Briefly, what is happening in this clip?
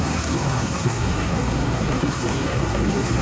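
Class 31 diesel-electric locomotive with its English Electric engine pulling away under power.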